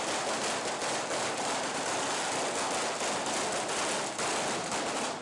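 Correfoc fireworks going off in a dense, rapid crackle of firecracker reports mixed with the spray of sparks, with a brief break near the end.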